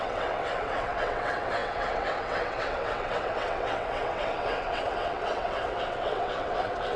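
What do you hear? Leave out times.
MTH O scale model trains running on the track: a steady rolling rumble of wheels and motors, with a quick, even clicking from the wheels over the rail joints.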